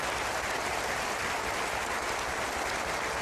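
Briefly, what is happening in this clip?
Concert-hall audience applauding steadily after an orchestral and vocal performance.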